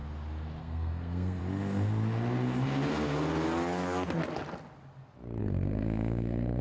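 Ford Mustang EcoBoost's 2.3-litre turbocharged four-cylinder running through an un-catted MRT off-road turbo-back exhaust, accelerating with its note rising for about four seconds. A few sharp clicks and a short dip follow. Near the end it comes back loud and steady from close to the exhaust tip, pitch slowly climbing.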